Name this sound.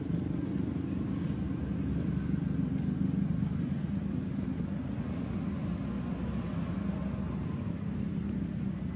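vehicle engine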